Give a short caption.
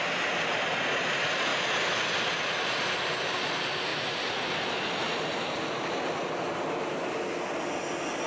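Jet airliner engines running loud and close, a heavy steady rush of noise.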